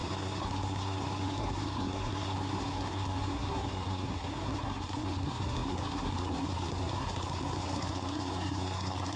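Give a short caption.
1969 Triumph T120 Bonneville's 650 cc parallel-twin engine running under way at a steady cruise.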